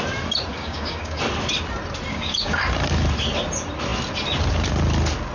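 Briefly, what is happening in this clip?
Red-headed finches chirping: scattered short, high chirps, with wing flutters and soft rustles and knocks as the birds move about the cage.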